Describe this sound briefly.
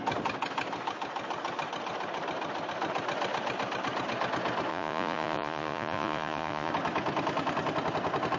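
Long-tail boat engine running steadily under way, a loud, rapid, even pulsing.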